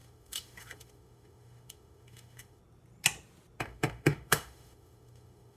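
Eggs being cracked against a mixing bowl: a couple of sharp taps about half a second in, then a quick run of five taps and clicks past the middle.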